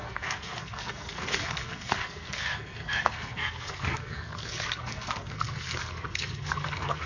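Water splashing and sloshing in a plastic tub as a small dog sitting in it paws at the water, with many short splashes throughout.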